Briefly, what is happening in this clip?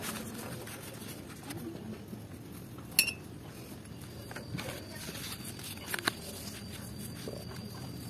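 Light handling noise: scattered small clicks and taps as a thin sheet is handled, slit with a blade and wrapped around a steel pipe.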